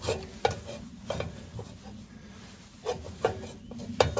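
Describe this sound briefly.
A cloth rag scrubbing the wet inside of a stainless steel skillet, rubbing off stuck-on food, with irregular scraping strokes and light clicks of the metal pan.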